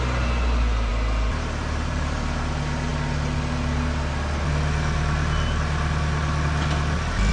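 Toyota Camry's 5S-FE four-cylinder engine running at low speed as the car creeps forward, its note changing a few times.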